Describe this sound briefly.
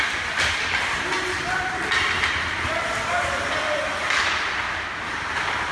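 Ice hockey play in an indoor rink: a steady wash of rink noise and indistinct spectator voices, broken by several sharp knocks of sticks and puck.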